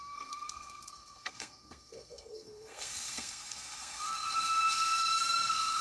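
A steam locomotive hisses steam from about two and a half seconds in. From about three and a half seconds in, a steam whistle blows one long steady note over the hiss.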